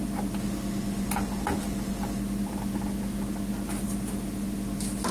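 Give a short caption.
Scattered clicks and light knocks of parts being handled inside an open Dell Inspiron 620 desktop case, about a dozen spread out.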